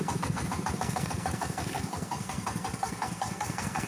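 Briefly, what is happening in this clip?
Engine of a small self-propelled concrete mixer running steadily, with a fast, even pulse.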